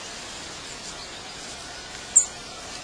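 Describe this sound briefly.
Outdoor nature ambience.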